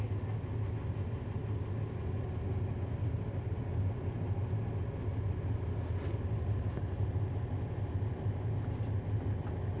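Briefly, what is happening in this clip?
Cummins ISL9 inline-six diesel of a NABI 40-SFW transit bus running steadily, heard from inside the bus as a low, even hum, with a few faint short clicks.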